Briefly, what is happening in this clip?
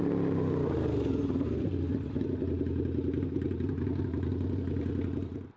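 Loud cruiser motorcycle engine slowing as the bike rolls to a stop.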